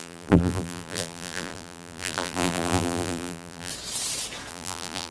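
A plastic gallon jug of epoxy hardener set down on a plastic-sheeted table with a single knock about half a second in, followed by faint handling noises.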